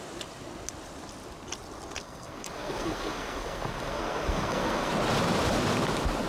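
Gentle surf washing on a sandy shore, a steady hiss that swells about five seconds in. A few small sharp clicks sound over it in the first three seconds and once or twice near the end.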